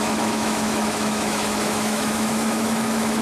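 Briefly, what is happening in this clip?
Fendt 720 Vario tractor running under load with its Herder mowing/suction combination at work, the flail mower head cutting grass and the suction fan drawing the clippings through the hose. A steady machine drone with a constant hum-like tone.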